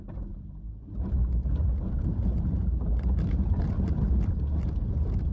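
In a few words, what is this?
off-road vehicle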